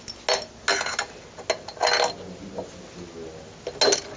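Sharp metallic clinks and knocks of steel suspension parts and a bolt being handled and fitted while a sway bar link is attached to a snowmobile's front A-arm: a few separate clicks about half a second, one and two seconds in, and a louder double knock near the end.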